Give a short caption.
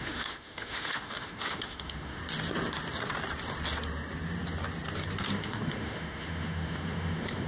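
Glossy catalogue pages being flipped quickly by hand, with rapid papery clicks and crackles.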